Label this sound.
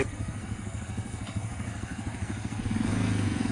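motorcycle engine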